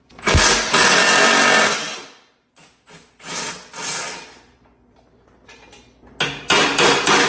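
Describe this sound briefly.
Bolts being worked loose on a garden tractor's steel frame. A few sharp metal clanks.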